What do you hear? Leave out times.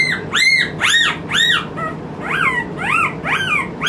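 Newborn Nova Scotia Duck Tolling Retriever puppy squealing in its handler's hands.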